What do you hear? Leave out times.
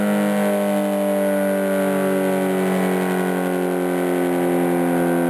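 Federal Signal 500-DH-TT outdoor warning siren winding down with its pitch falling slowly.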